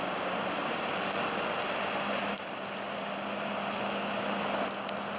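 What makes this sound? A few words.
vehicle fire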